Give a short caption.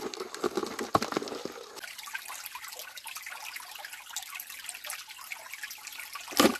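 Water being handled: irregular splashes and drips in bursts.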